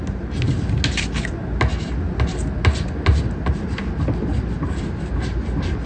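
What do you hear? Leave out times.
A coin scratching the silver coating off a paper scratch-off lottery ticket.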